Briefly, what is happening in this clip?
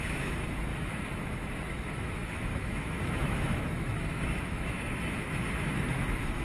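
Steady wind buffeting the microphone high on a parasail: a continuous low rumble with an even hiss over it.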